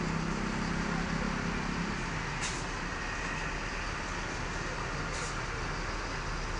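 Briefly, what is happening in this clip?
A large intercity bus's diesel engine idling with a steady low hum, over street traffic.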